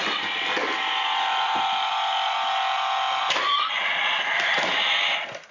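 A cardboard toy box being handled and opened, with a few sharp knocks and scrapes. Under them runs a loud, steady background sound with a held tone, which cuts off about five seconds in.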